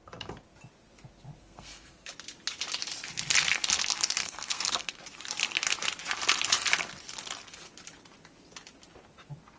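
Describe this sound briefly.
Sesame oil glugging and trickling from a bottle into a glass bottle.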